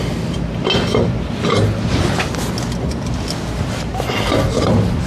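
About five sharp metal clanks with a short ring, the loudest about half a second in: steel pipe-weld test straps knocking against a bench vise as they are worked for a nick-break test.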